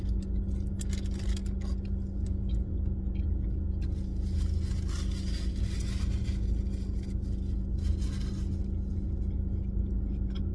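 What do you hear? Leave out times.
Steady low hum of a car cabin with the engine idling, under scattered small clicks and smacks of chewing.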